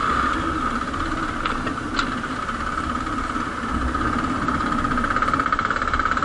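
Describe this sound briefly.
Hero Xpulse 200's single-cylinder engine running steadily as the motorcycle is ridden over a rough dirt track.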